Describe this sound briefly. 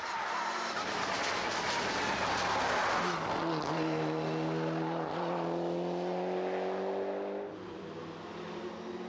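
Mitsubishi Lancer Evo 9 race car's turbocharged 2.0-litre four-cylinder engine under hard acceleration. The pitch climbs through each gear and drops at every shift. It grows louder as the car passes close and fades as it drives away, over several passes through the bends.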